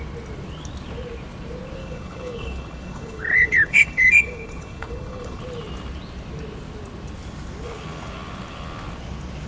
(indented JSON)
{
  "title": "Dartington, Devon, UK - soundcamp2015dartington blackbird on hall in rain",
  "date": "2015-05-02 18:32:00",
  "latitude": "50.45",
  "longitude": "-3.69",
  "altitude": "55",
  "timezone": "Europe/London"
}